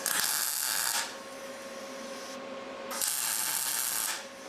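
MIG welder laying two short tack welds on steel pipe, each about a second long and about two seconds apart, over a steady hum.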